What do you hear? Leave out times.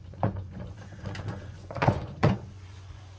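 Knocks, clunks and light rattles of sleeping-car compartment fittings being handled, in two bursts of several sharp strikes, over a steady low hum.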